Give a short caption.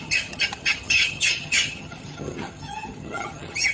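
Baby long-tailed macaque screaming in distress.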